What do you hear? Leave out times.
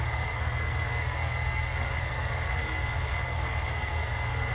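Case IH 9240 track combine running while it harvests corn.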